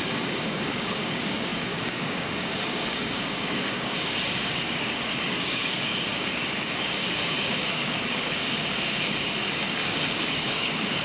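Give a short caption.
Bottle filling and capping line running steadily: slat-chain conveyors carrying filled plastic juice bottles through the capping machine.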